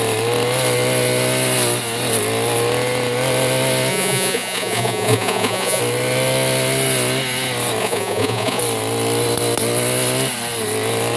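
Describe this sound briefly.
Backpack brush cutter's small engine running at high speed while its sharp metal blade cuts thick carpet grass.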